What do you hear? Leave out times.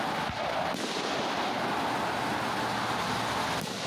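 Aerial firework shells bursting in a display.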